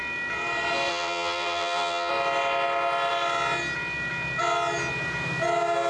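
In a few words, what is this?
train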